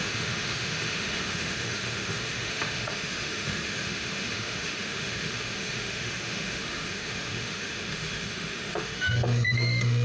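Ninja Foodi XL Grill & Griddle cooking chicken drumsticks with a steady sizzling hiss and a few faint clicks. Near the end its control panel gives several short high beeps as buttons are pressed, and a low steady hum from the unit's fan starts up.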